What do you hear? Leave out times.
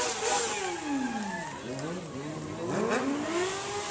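Sportbike engine held steady at high revs.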